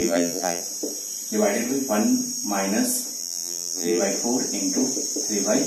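A man speaking Hindi while working a maths problem, over a steady high-pitched trill of crickets.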